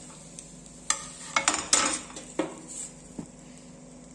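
Steel spatula clinking and scraping against an iron tawa and a steel plate as a cooked chilla is lifted off the griddle and set down, with a few sharp clinks in the middle, over a faint steady sizzle from the hot pan.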